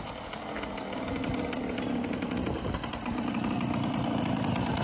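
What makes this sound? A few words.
motorcycle engine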